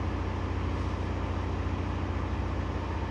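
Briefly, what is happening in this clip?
A steady, unchanging low machine hum, like an appliance or ventilation unit running, with a couple of faint ticks.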